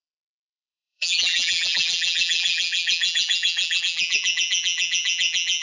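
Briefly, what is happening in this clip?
A lovebird's ngekek: a long, fast chattering trill of rapidly repeated high notes.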